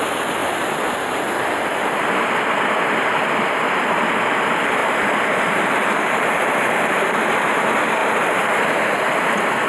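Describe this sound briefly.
Steady rush of a small mountain stream's white water cascading down a rocky chute and falling into a pool, running with spring snowmelt.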